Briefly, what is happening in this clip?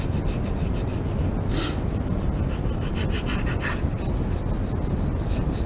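Coloured pencil shading on paper: a steady, fast scratching of back-and-forth strokes, with a few sharper strokes standing out now and then.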